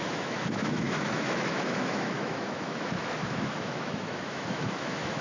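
Sea surf washing and breaking over shoreline rocks, swelling about half a second in, with wind buffeting the microphone.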